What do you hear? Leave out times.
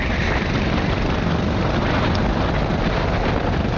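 Rental go-kart engine running at racing speed, with heavy wind rush on the microphone; the engine note rises and falls faintly as the kart speeds up and slows.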